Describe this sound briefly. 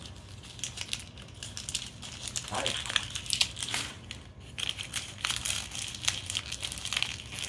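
Toy packaging being crinkled and torn open by hand: an irregular run of crackling and rustling.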